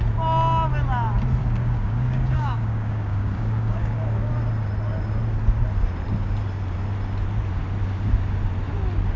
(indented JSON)
{
  "title": "Lake Merritt Amphitheatre, Oakland, CA, USA - Lake Merritt after dusk",
  "date": "2018-10-10 20:00:00",
  "description": "heard predominantly is the sound of a rowing crew practicing on the water. The lake, both on the water as well as on the path around it, is a place where many city dwellers exercise at all times of the day. It is also a sanctuary for much wildlife, and provides a safe haven for all in the middle of the busy city.",
  "latitude": "37.80",
  "longitude": "-122.26",
  "altitude": "1",
  "timezone": "America/Los_Angeles"
}